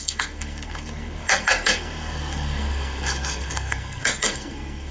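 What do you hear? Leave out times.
A wooden toy knife cuts through hook-and-loop-joined plastic play fruit and vegetables, and the halves are torn apart in short raspy rips. Sharp clicks and knocks come as the plastic pieces and knife tap together and are set down.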